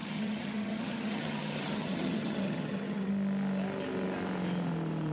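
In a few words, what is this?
diesel truck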